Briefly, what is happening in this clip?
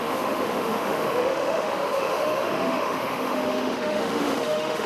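Radio-controlled model trucks and construction machines running: small electric motors whining, rising and falling in pitch over a steady hall din.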